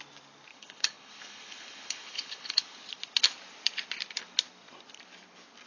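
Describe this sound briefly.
Scattered light clicks and taps of small metal parts being handled: a drill bit being swapped in a drill's chuck.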